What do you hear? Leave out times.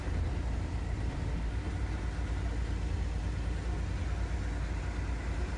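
Scania truck driving on the highway: steady engine drone and road noise heard from inside the cab.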